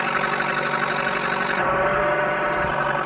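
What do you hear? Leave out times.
A fishing boat's engine running steadily at an even pitch.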